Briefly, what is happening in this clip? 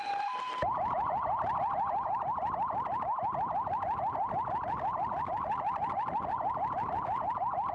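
Emergency siren switching modes.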